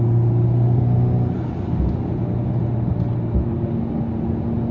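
Honda Civic Type R FL5's turbocharged 2.0-litre four-cylinder engine and road noise heard from inside the cabin while driving: a steady engine drone that eases off about one and a half seconds in and picks up again near the end.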